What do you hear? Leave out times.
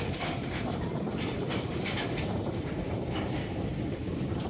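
Train rolling along the rails: a steady rumble of wheels on track with frequent clicks and clatter throughout.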